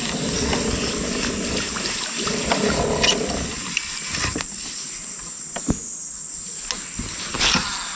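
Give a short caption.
Baitcasting reel being cranked to retrieve line, a rattling gear rumble in two long stretches with a quieter pause between them. A few sharp clicks fall in the pause.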